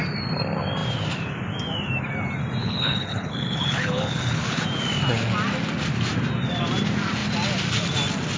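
Outdoor pond-side ambience: a steady low rumble with faint, indistinct distant voices, a few short high chirps and a thin steady high-pitched whine.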